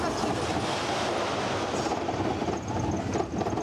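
Small steel roller coaster car rolling along its track at the start of the ride: a steady rumble of wheels on steel rails.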